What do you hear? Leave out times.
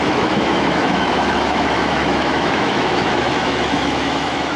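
A Sprinter-family diesel multiple unit running into a station past the platform: a steady rumble of engine and wheels that swells as the carriages pass close by.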